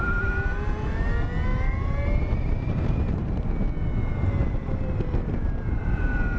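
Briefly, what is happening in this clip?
2016 Victory Empulse TT electric motorcycle's motor whining, its pitch rising and falling several times as the bike speeds up and slows down, over steady wind and road noise.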